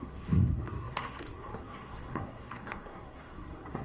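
Hand mixing cut potato sticks with flour in a steel plate: soft rustling and scraping, with scattered light metallic clinks against the plate and a dull knock about half a second in.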